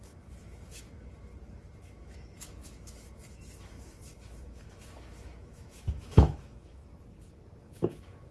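Soft handling of a steel hydraulic cylinder part in gloved hands, then a sharp double knock about six seconds in and a lighter knock near the end as the heavy part is set down and shifted on the towel-covered workbench.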